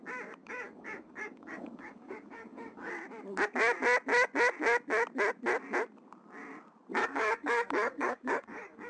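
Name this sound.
duck call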